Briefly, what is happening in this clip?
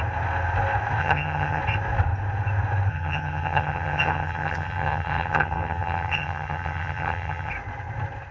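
Off-road 4x4's engine running under load, heard close from a camera mounted on the bonnet, with a steady low rumble and scattered knocks and clatters as the vehicle crawls over a rough forest track.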